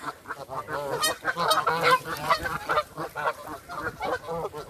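Canada geese honking, many short calls overlapping in quick succession.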